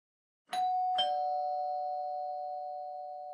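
Two-tone doorbell chime about half a second in: a higher note, then a lower one half a second later, both ringing on and slowly fading.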